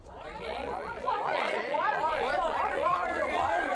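A group of people all talking and exclaiming at once, an excited babble of overlapping voices that builds up over the first second and stays loud.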